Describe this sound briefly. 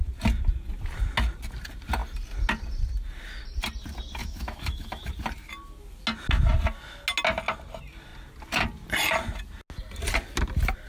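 Hand tools clinking, tapping and knocking against metal car parts during gearbox removal, with low rumbling handling noise on the phone's microphone.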